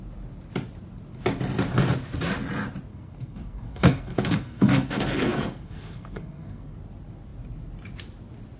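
Plastic packing tape on a cardboard shipping box being punctured and slit open with a pen tip: a click about a second in, then two bouts of scratchy tearing and scraping, the second starting with a sharp pop, and a last small click near the end.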